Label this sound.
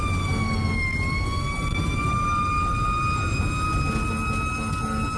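siren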